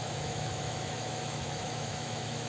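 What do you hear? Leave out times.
Electric fan running steadily: an even whirring rush with a constant low hum and a thin steady whine.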